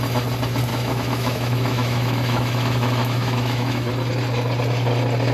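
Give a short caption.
Cast-iron sugarcane mill, a hand-cranked one converted to electric drive, running steadily with a low hum and the rattle of its gears as cane stalks are fed through its rollers and crushed.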